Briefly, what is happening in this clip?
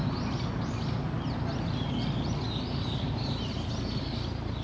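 Small birds chirping: many short, high calls repeating throughout, over a steady low rumble.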